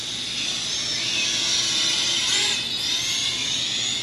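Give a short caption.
Parrot Anafi quadcopter drone in flight, its propellers whining steadily, with the pitch sliding up and down as the motors change speed while it manoeuvres.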